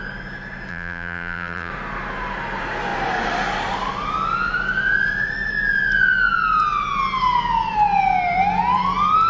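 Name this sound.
fire truck siren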